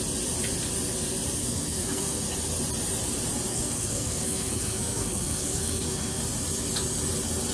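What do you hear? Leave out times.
A steady, even hiss with a faint low hum in a small bathroom, like water running in the shower.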